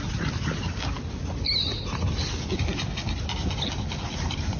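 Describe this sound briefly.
Puppies playing on grass: faint panting and rustling.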